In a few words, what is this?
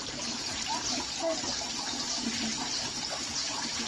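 frying oil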